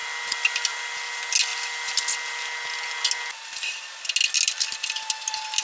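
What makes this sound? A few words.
miter saw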